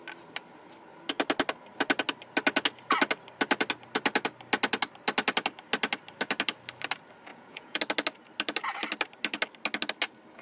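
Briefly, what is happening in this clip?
Hammer striking a steel chisel into teak wood in rapid runs of sharp taps, as the carver chops out the carved border.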